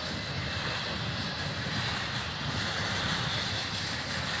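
BNSF intermodal freight train's flatcars, loaded with truck trailers, rolling past close by: a steady rumble of steel wheels on rail.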